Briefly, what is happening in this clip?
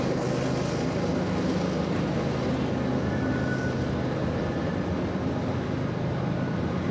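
Loaded coal hopper cars rolling slowly past, with a steady wheel and truck rumble, over the low drone of the lead GE Evolution-series diesel locomotives working at full throttle.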